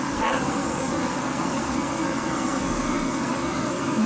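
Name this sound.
animal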